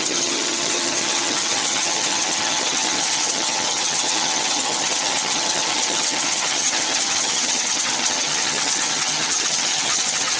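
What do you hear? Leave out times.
High-speed automatic toffee packing machine running: a dense, steady mechanical clatter of rapid clicks with a few faint steady tones underneath.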